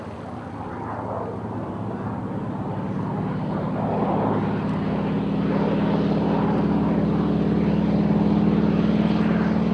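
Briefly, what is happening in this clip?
de Havilland Canada DHC-2 Beaver's radial engine (Pratt & Whitney R-985 Wasp Junior) and propeller running at takeoff power, growing louder as the aircraft takes off.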